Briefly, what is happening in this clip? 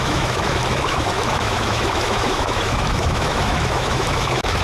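Shallow rocky stream running over stones, a steady rushing and rippling of water.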